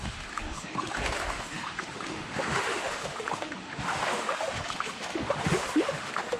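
Oars dipping and pulling through the water as an inflatable boat is rowed, with a splash and swirl about every second and a half.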